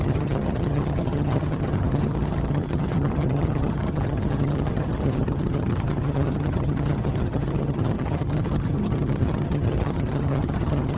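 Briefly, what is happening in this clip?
Heavy wind noise on the camera microphone at road speed, over the low, steady run of the Kawasaki VN1600 Mean Streak's V-twin engine.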